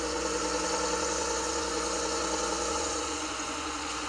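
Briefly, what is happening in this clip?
Engine sound module of an RC-converted Bruder Volvo A60H articulated dump truck playing a simulated diesel engine, mostly idling, with a few changes in engine note as the model drives.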